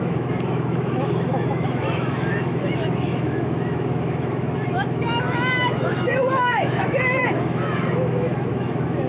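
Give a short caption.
Players' voices shouting on an open soccer field over a steady low hum of outdoor noise.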